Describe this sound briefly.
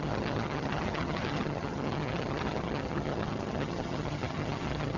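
A loud, even rushing noise of floodwater.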